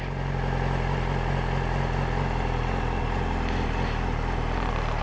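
2009 Yamaha R6's inline-four engine with an aftermarket M4 exhaust running steadily at idle revs as the clutch is slowly let out in first gear, pulling the bike away without throttle.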